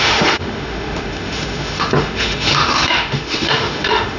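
A knife cutting through a toasted sandwich on a ceramic plate: a short rasp through the crust at first, then a run of irregular sharp clinks of metal against the plate.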